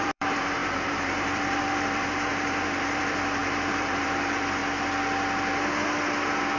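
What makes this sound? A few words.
lift engine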